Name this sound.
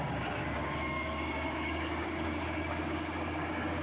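wheel loader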